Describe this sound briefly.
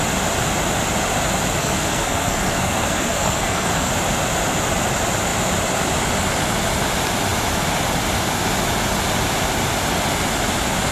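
River water pouring over a low concrete weir: a steady, unbroken rush of noise.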